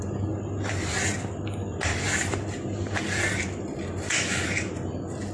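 Kitchen knife slicing a red apple into thin julienne strips on a plate: four crisp cutting strokes about a second apart, two of them starting with a sharp click.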